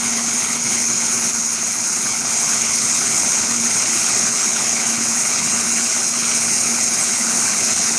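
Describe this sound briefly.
ENZ Bulldozer sewer jetting nozzle firing high-pressure water jets backward, a steady loud hiss of spray. Under it, a jetting rig's engine and pump run steadily with a low hum.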